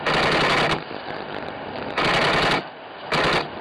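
Three bursts of rapid automatic gunfire, the first the longest at under a second, with a fourth just starting at the end, over the steady drone of the RC plane's motor.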